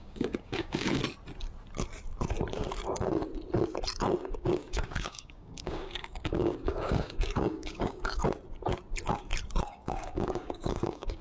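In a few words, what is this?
ice chewing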